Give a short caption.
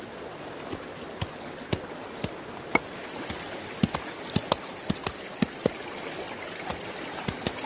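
Shallow stream running over rocks.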